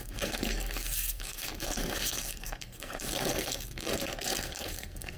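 Plastic snack bag crinkling and rustling in the hands as it is pulled and twisted to get it open, with a sharp, loud burst near the end as the bag gives way and tears open.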